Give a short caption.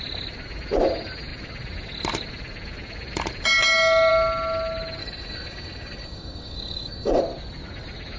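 Crickets chirping steadily in a constant high pulsing trill.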